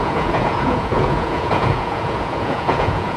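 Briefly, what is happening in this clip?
Running sound inside a JR 211 series electric train's motor car: the DC traction motors and gearing hum steadily under the rumble of the wheels on the rails.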